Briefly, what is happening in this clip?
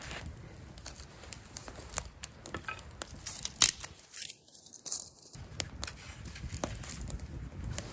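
Small twig-and-stick campfire crackling.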